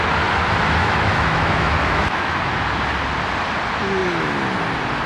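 Steady roar of road traffic, with a short falling tone from a passing vehicle a little past the middle.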